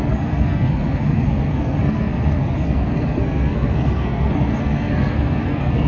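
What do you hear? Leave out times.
Qantas Airbus A380's four Rolls-Royce Trent 900 jet engines at takeoff thrust during the takeoff roll.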